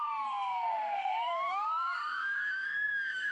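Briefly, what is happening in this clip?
Police car siren on its wail setting, the pitch slowly rising and falling.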